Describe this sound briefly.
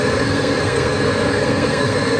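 Gas furnace running with its burners lit.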